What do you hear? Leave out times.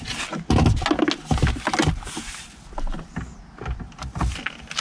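Compact cordless drill/driver running in two short spells.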